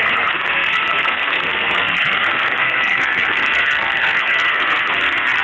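Hair dryer running steadily: a continuous loud rush of blown air with a faint steady whine.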